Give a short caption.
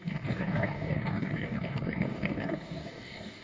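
Scuba diver's breathing heard through the camera housing underwater.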